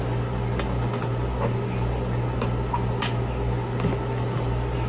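Plastic clicks and light knocks from handling a vacuum's clear dust cup and cyclone assembly while trying to seat it on the upright vacuum, a few sharp clicks spaced about a second apart. A steady low hum runs underneath.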